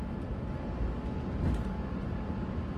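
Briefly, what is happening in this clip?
Inside the cabin of an Airbus A350-900 during the takeoff roll and lift-off: a steady, heavy rumble from its Rolls-Royce Trent XWB engines at takeoff thrust and the wheels on the runway.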